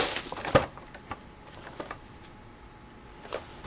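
Boxes and packaging being handled: a few light clicks and rustles, most in the first second, then only occasional soft ticks.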